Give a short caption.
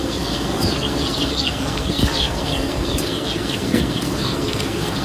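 Free-range chickens.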